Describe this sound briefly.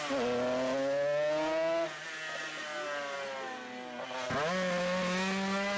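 Racing motorcycle engines at high revs, one after another: a Honda 600 sportbike's engine rising and falling in pitch.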